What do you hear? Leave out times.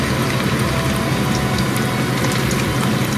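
Chopped garlic and chilies sizzling in hot oil in a wok, stirred now and then with a wooden spatula. The sizzle is steady.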